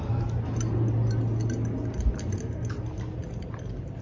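Soft mouth sounds of someone sipping and tasting a tea, over a low steady hum that fades a little past halfway, with a few faint clicks and one small knock.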